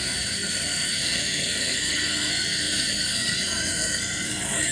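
Steady hiss of a pneumatic oil extractor sucking engine oil out through a probe hose pushed down the dipstick tube.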